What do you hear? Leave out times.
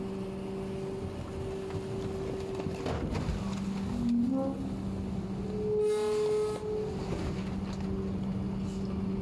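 Rear-loading garbage truck's hydraulic packer running as the blade sweeps down through the hopper: a steady mechanical hum with a couple of knocks.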